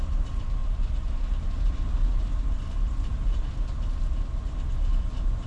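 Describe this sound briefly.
2017 Mercedes-Benz Citaro city bus driving steadily, its 7.7-litre six-cylinder diesel engine and tyres making a loud, even low rumble with a thin steady whine above it.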